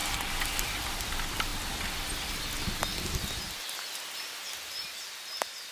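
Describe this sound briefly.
Light rain falling outdoors.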